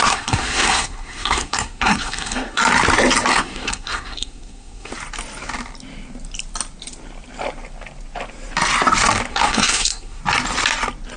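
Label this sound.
cutlery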